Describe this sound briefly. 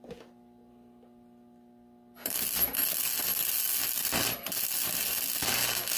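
MIG welder arc crackling and sizzling steadily, laying weld onto a snapped engine flywheel bolt to build it up for extraction.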